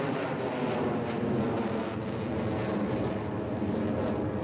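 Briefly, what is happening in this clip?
Jet noise from four F/A-18 Hornets flying together in diamond formation through a loop with gear and flaps down.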